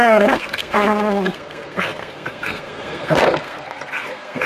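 Small terrier barking in two drawn-out, yelping barks at a snake in the water, then quieter, with a short splash about three and a half seconds in.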